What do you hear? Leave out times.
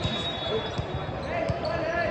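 Sports-hall din around a volleyball court: indistinct chatter and calls from players and spectators, with balls bouncing and knocking and short high squeaks, echoing in a large hall.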